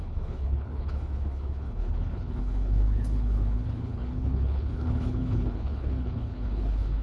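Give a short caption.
An Alexander Dennis Enviro400 double-decker bus (E40D chassis, Cummins six-cylinder diesel), heard from on board, pulling away from a standstill.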